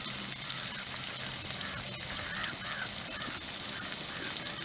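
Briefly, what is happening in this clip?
Shallots and green chillies frying in a blackened metal wok over a wood fire.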